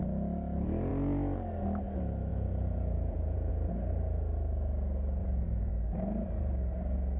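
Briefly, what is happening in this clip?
ATV (quad bike) engine under load on a rough dirt trail, its pitch rising and falling again and again as the throttle is opened and eased, over a steady low rumble.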